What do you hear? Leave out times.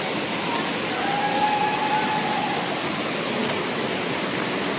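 Steady rush of water flowing over rocks in a stream at a waterfall.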